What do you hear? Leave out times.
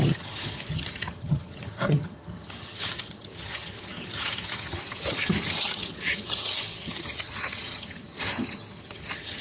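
Crackling rustle of dry leaf litter and handling around wooden beehives, broken by several sharp knocks.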